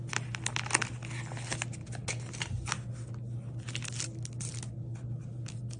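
Plastic packaging crinkling and rustling as it is handled, a run of quick crackles that thins out near the end, over a steady low hum.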